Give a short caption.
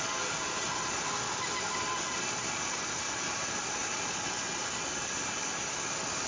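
Wide-cut bandsaw mill sawing through a large walnut log: a steady running hiss from blade and motor that holds even throughout.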